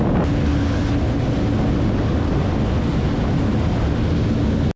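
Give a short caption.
Wind buffeting the microphone aboard a moving boat, a steady low rumble with a faint motor hum underneath.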